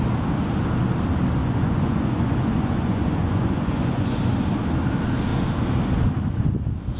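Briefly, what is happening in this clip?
Steady low rumbling background noise with no distinct events.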